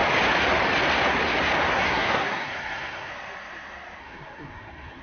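TransPennine Express passenger train passing at speed, a loud rush of wheels on rail that fades away from about two and a half seconds in as the train recedes.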